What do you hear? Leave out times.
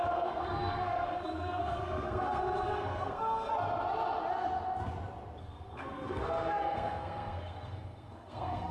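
Basketball game in a reverberant gym.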